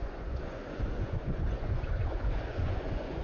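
Rushing whitewater of a short set of river rapids around a canoe running through them, with wind buffeting the microphone as a low rumble.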